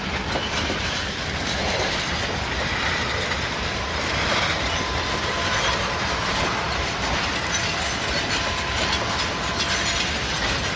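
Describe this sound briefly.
Long freight train of box wagons and hopper cars rolling past, its wheels clacking over the rail joints.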